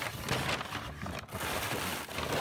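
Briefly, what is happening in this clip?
Plastic bags crinkling and rustling as hands rummage through a cardboard box packed with wrapped glassware and plates, with a couple of sharp knocks.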